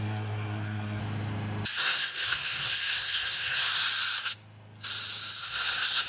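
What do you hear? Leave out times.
Compressed air from a blow gun blasting through a Briggs & Stratton carburetor's jets and passages to clear out sediment.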